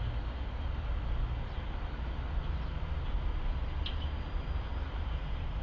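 Steady, low, distant engine rumble, with two brief high chirps, one just after the start and one about three and a half seconds in.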